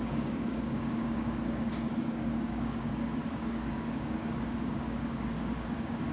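Steady machine hum with a constant low tone, like a fan or motor running, and a couple of faint ticks.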